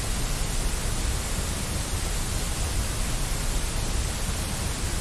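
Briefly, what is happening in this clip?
Steady white noise: an even, unchanging hiss with a low rumble underneath.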